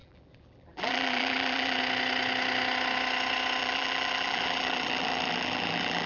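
Great Planes electric hinge slotting tool switching on about half a second in and buzzing steadily as its vibrating blade is pressed into the edge of a wooden part to cut a hinge slot.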